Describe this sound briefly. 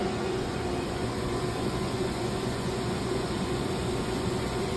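Steady hum of powered industrial machinery in a machine shop: an even drone carrying a few steady tones.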